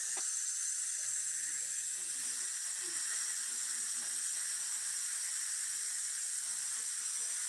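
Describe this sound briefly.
Dental saliva ejector running continuously in a patient's mouth: a steady high hiss of suction.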